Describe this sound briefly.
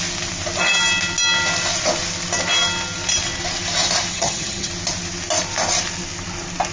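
Chopped vegetables sizzling in hot oil in a metal kadhai while a perforated metal spatula stirs them, scraping and clicking against the pan.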